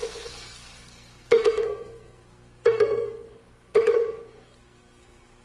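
A wavering, pulsing ring with a hiss fades away, then a bell is struck three times, a second or so apart. Each strike rings at the same pitch and dies away, as in Buddhist ritual bell strokes.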